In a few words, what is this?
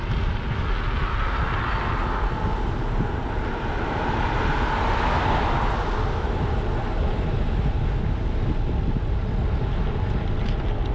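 wind noise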